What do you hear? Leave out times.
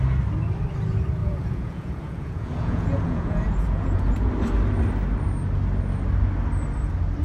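Street ambience: a steady low rumble of road traffic, with faint voices of people in the background.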